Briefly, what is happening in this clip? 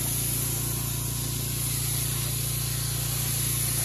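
Gas-engine Craftsman pressure washer running while a wheeled undercarriage cleaner sprays water under a car: a steady engine hum with a high hiss of spray.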